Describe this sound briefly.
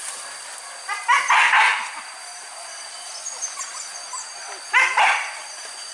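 Hunting dogs barking.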